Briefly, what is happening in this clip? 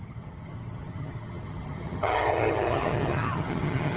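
A rail engineering inspection vehicle approaches and passes close by, its engine hum and wheel noise growing steadily louder.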